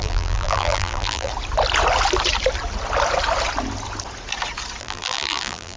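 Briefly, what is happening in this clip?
Canoe paddle strokes on calm water.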